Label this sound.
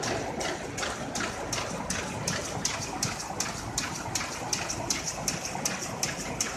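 weaving loom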